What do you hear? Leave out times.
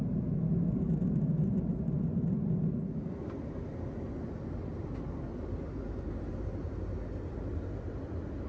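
Steady low rumble of an Airbus A330-300 cabin in cruise, from engine and airflow noise.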